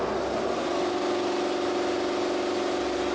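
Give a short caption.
A machine running steadily.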